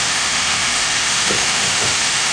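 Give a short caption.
Stir-fry of vegetables, mushrooms and vegan meat pieces sizzling steadily in a nonstick frying pan, with a little water added so it steams.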